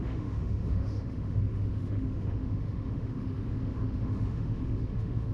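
Steady low rumble of a car driving, heard inside the cabin, starting suddenly a fraction of half a second in.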